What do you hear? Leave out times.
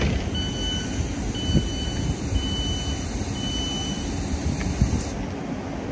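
Electric multiple-unit train approaching from a distance: a steady rumble and hiss.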